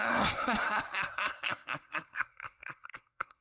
Sound effects > Human sounds and actions
evil laugh 2
man, male, sound, laugh, evil, human